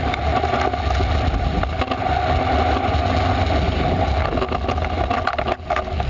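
Kick scooter's wheels rolling fast over a concrete floor, heard up close as a steady rolling rumble. A few sharp clicks and knocks break through, the clearest about one and a half seconds in and about five and a half seconds in.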